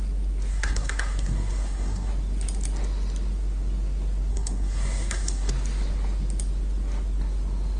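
Computer keyboard typing in short, sparse runs of keystrokes with pauses between them, over a steady low hum.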